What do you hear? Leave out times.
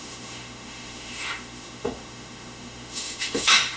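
Kitchen knife cutting a stick of butter on a cutting board: a few soft knocks of the blade.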